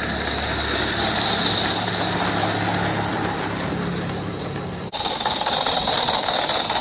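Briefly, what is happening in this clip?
Aster Gauge 1 live steam locomotive running with a short log train.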